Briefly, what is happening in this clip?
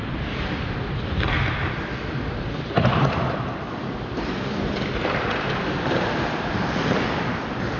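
Ice hockey play in a large indoor rink: a steady noisy rush.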